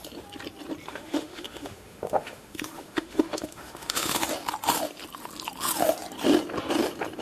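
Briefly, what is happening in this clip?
Crisp lechon (whole roast pig) skin being bitten and chewed.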